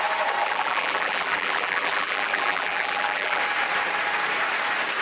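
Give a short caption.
Studio audience applauding steadily.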